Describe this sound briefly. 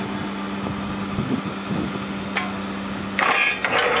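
Truck-mounted borewell drilling rig running with a steady machine hum that drops out briefly a few times.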